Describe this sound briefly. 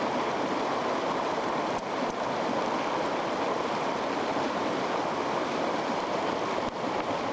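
Steady, loud rush of shallow river water flowing close to the microphone.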